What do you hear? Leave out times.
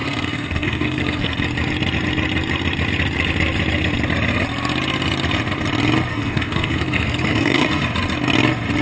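Racing lawn mower's Briggs & Stratton Vanguard engine running hard, its pitch rising and falling as the driver accelerates and backs off for the turns, with knocks and rattles from the mower bouncing over the rough track.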